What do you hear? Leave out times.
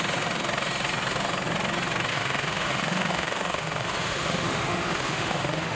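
Helicopter's turbine engines and rotor running steadily, with a thin high turbine whine over the rotor noise, as it lifts off a ship's helideck and hovers.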